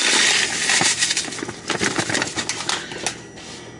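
Dry stuffing crumbs pattering from a shaken bag onto a casserole, the bag crinkling, followed by a couple of seconds of scattered light ticks and clicks.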